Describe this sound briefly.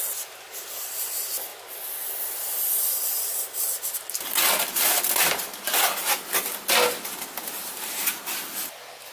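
Paper rustling and a snap-off utility knife scraping as it cuts along a paper template laid on a depron foam sheet.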